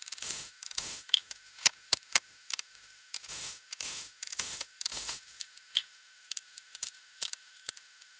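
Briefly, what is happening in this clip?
Plastic dash trim and a radio unit in a Jeep Wrangler JL being pried apart and handled.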